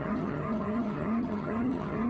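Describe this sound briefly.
Ski-Doo Freeride 146 Turbo snowmobile's two-stroke turbo engine running under way.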